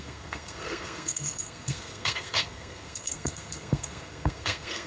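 Thin metal bangles clinking lightly on a moving wrist, in irregular light clinks and clicks, with faint rustling of fingers working through short hair.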